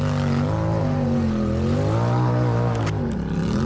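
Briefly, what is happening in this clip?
Side-by-side engine idling steadily with one brief rev.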